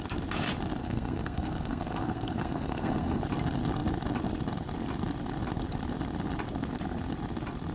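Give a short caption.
Fire burning in a small tent wood stove: a low, steady roar with a few sharp crackles.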